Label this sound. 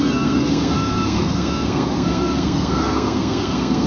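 road roller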